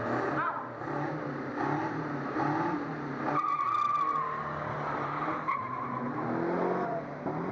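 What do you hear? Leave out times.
Drag-racing pickup trucks, a Toyota Hilux Vigo and an Isuzu D-Max, revving their engines with tyre squeal from wheelspin, mixed with people talking.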